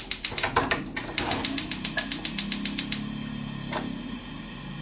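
Gas range's spark igniter clicking rapidly as a burner is lit, about six or seven clicks a second with a short break about a second in. The clicking stops about three seconds in, leaving a steady low hum, with one more click about four seconds in.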